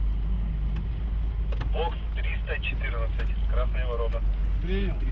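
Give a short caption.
A vehicle engine running, heard as a steady low drone, with indistinct voices and scattered knocks over it.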